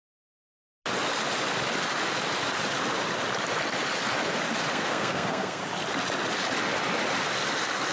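Sea surf washing onto a sandy beach, a steady rush of water that cuts in suddenly after about a second and a half of silence.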